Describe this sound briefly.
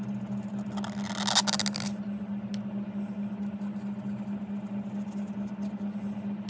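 Broad-nib calligraphy pen scraping across paper in a few short strokes.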